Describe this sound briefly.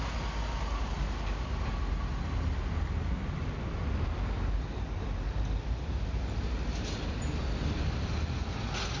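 Busy city street traffic: a steady rumble of engines and tyres from passing cars, vans, trucks and buses.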